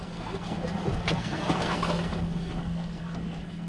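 Steady low hum from the boat's machinery, with wind noise on the microphone, water slapping against the hull and a few light knocks.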